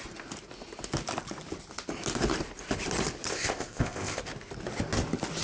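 Packing tape being slit with a knife and peeled off a cardboard shipping box, the cardboard flaps crinkling and scraping as they are pulled open: a run of irregular crackles and scrapes.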